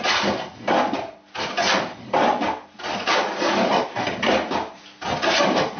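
Metal hand plane shaving a board's edge in quick, short strokes, about one and a half a second, taking the edge down in a chamfer.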